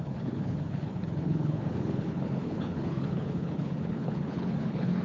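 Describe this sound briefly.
Steady low hum of a car's running engine heard from inside the cabin.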